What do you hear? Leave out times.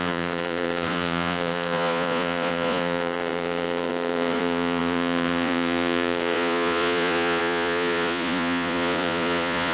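Honda CBR Fireblade's inline-four engine heard onboard at track speed under heavy wind noise.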